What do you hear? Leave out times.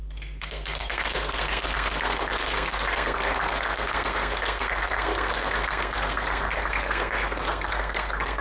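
Audience applauding.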